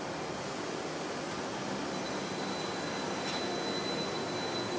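Volcano: The Blast Coaster's inverted roller coaster train rolling slowly along its track, a steady rumbling hiss. A thin, steady high tone joins about two seconds in.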